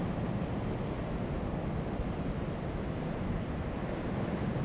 Waterfront Park, Sound of the waves, The weather is very hot
Zoom H2n MS +XY
Taitung County, Taiwan, 6 September 2014